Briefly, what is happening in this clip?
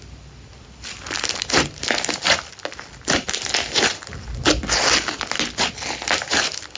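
Glossy slime being squished, stretched and folded by hand, giving wet crackling and clicking. It comes in three spells.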